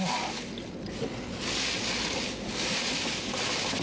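Plastic takeout bag rustling as it is opened and rummaged through, with a few sharp clicks near the end.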